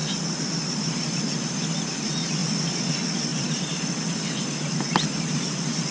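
Steady high-pitched insect chirring over a low outdoor background hum, with one faint click about four and a half seconds in.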